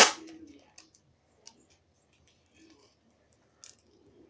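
A strip of duct tape ripped off the roll in one loud, quick rip just after the start, followed by faint crinkles and clicks as the tape is handled.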